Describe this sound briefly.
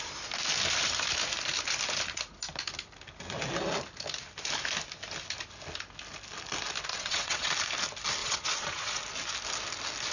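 Paper stuffing and plastic packing crinkling as they are handled and pulled out of a new handbag.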